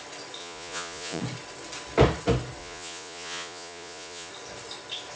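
Kitchen items being handled on a worktop: a light click about half a second in, then two loud, dull knocks about a third of a second apart, like a bottle or utensil being set down.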